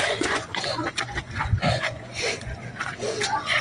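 Scuffing, rustling and scattered clicks of people shifting about and kneeling down on the ground, with handling noise on the phone microphone.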